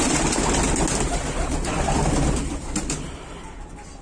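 A group of domestic pigeons taking off together, a flurry of flapping and clapping wings that dies away over about four seconds.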